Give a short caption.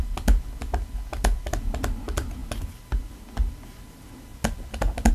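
Stylus tapping and scratching on a tablet screen while writing by hand: a faint, irregular run of light clicks.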